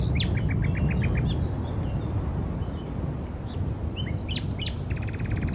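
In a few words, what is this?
birds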